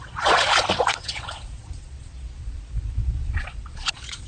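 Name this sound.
water splashing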